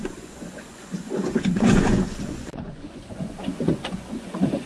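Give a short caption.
Water slapping and knocking against a small boat's hull as it rocks at sea, in uneven bursts.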